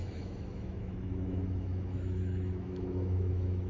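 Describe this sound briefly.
An engine running steadily with a low hum.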